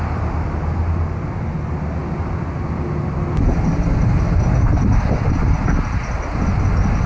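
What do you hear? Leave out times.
Road traffic.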